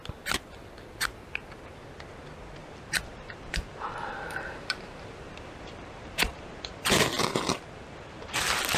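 Ferro rod struck with a steel striker over birch-bark tinder to throw sparks for a campfire: a string of short sharp scrapes, then two longer scraping strokes near the end.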